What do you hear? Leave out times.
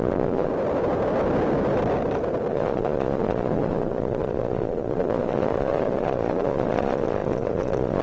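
Strong headwind buffeting the camera's microphone: a loud, steady rush of wind noise with no breaks.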